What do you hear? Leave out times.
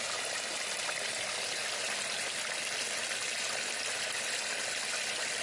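Steady running water trickling and splashing into an aquaponics fish tank from its plumbing.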